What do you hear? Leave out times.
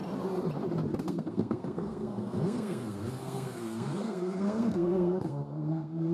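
Rally car engine at full throttle on a tarmac stage, revving up and down through gear changes as it comes past.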